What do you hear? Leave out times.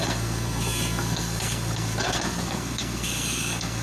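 Diesel engines of a JCB 3DX backhoe loader and a Mahindra tractor running at a steady idle, with a few sharp knocks and clatters scattered through as soil and stones drop into the tractor's trolley.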